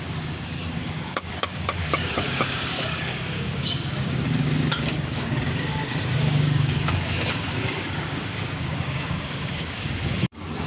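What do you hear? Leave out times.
Busy roadside street ambience.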